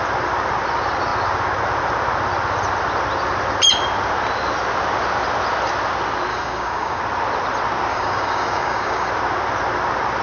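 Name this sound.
bird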